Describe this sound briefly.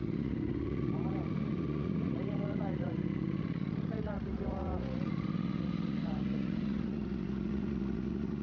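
Ducati Panigale V4 Speciale's V4 engine heard from the rider's seat, running steadily at low revs as the bike rolls slowly.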